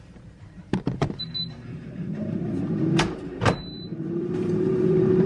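Instant air fryer: the basket clicks back into place, two short beeps sound as the timer is set, and the fan spins up with a rising hum about two and a half seconds in, settling into a steady whir that grows louder toward the end.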